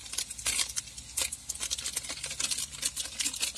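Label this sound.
paper packet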